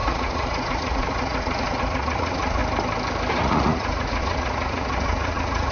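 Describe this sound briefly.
Nuffield tractor engine running steadily at low idle.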